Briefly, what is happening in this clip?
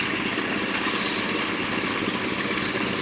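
Water-well drilling rig running steadily: the engine and motor driving the drill and mud pump hum without a break.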